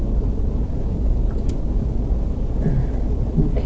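Room tone: a low steady hum with a faint tick about two seconds in, and a short spoken word at the very end.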